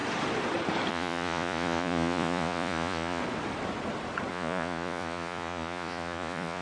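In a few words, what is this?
ocean waves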